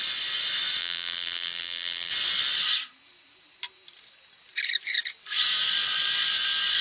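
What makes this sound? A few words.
lathe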